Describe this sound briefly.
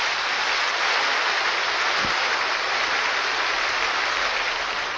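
Large audience applauding steadily.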